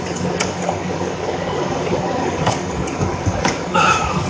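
A few sharp clicks and knocks of metal parts and tools being handled at an engine's AC compressor mounting, over a steady hum, with a brief squeak near the end.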